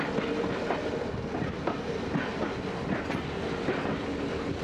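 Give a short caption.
Passenger carriage of a steam-hauled heritage train running along the track, heard from the carriage window.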